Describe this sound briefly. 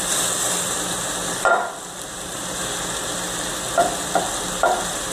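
Seasoned fish pieces sizzling as they are laid into a hot clay pot over softened onion, pepper and tomato.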